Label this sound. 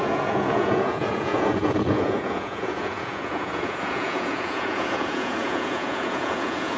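machinery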